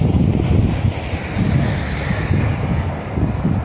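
Wind buffeting the microphone in uneven gusts, a low rumble strongest in the first second that eases toward the end, with a faint hiss behind it.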